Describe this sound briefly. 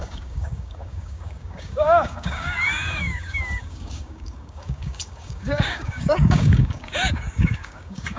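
Rustling and thudding footfalls through dry bracken under a low rumble of wind and handling on a moving camera.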